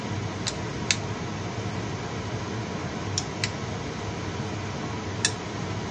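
Metal spoon clinking lightly against a ceramic bowl five times as gravy is scooped out and poured, over a steady background hum.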